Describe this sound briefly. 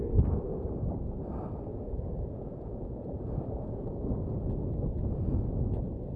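Longboard wheels rolling over asphalt: a steady rumble with wind buffeting the microphone.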